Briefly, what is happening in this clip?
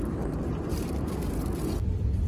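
Airliner cabin noise: a steady rush of engine and airflow noise with a strong low rumble.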